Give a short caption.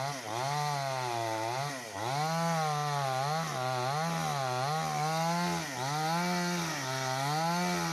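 Chainsaw cutting through a thick log, running continuously.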